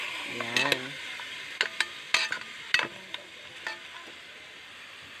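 Raw chicken pieces sizzling in hot oil in a metal pot as they are stirred with a spatula. Several sharp knocks of the spatula against the pot come about one and a half to three seconds in, and the sizzle fades toward the end.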